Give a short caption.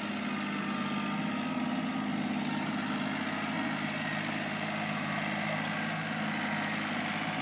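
John Deere 4210 compact tractor's three-cylinder diesel engine running steadily under load while pulling a spring-tooth cultivator through the soil.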